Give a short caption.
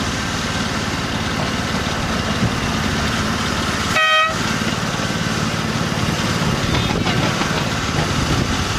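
The small engine of a 7¼-inch gauge BR Class 03 outline model locomotive running steadily while the loco is under way.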